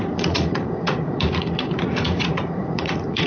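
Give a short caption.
Typing on a computer keyboard: faint, irregular key clicks in short quick runs.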